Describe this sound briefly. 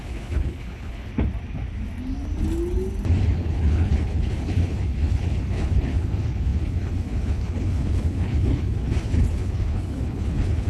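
New York City subway train running, heard from inside the car: a steady low rumble of wheels on track.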